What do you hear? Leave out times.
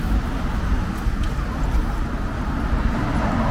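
City street traffic: vehicles running by in a steady rumble.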